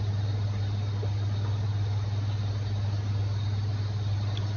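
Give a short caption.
Steady low hum of rooftop air-conditioning equipment running.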